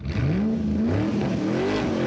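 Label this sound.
car engine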